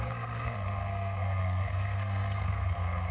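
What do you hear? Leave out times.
Motorcycle engine running hard, its revs climbing and falling repeatedly through gear changes.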